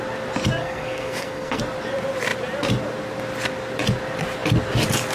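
Trading cards handled and shuffled, giving scattered light clicks and flicks of card stock, then near the end a dense crackle as a foil card pack wrapper is crinkled and torn open.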